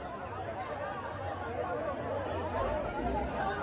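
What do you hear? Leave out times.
Crowd chatter.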